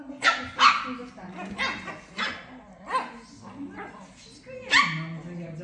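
Shih Tzu puppies barking back and forth: about six short, high-pitched barks, the loudest in a quick pair near the start and another about four and a half seconds in.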